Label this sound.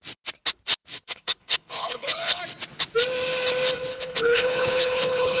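bottles and whistle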